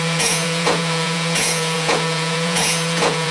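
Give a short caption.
Roullet & Decamps bear drummer automaton running.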